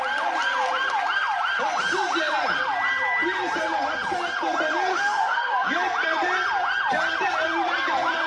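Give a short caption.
Several police vehicle sirens sounding together.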